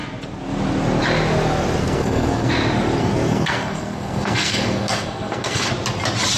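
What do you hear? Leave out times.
A metal ladle clinking and scraping against a large metal cooking pot and small metal bowls as curry is served out, in a string of sharp irregular clinks, over a steady low background rumble.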